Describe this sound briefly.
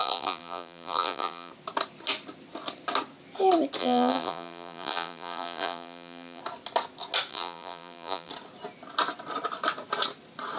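Scissors cutting into a thin plastic cup: a long run of sharp, irregular snips.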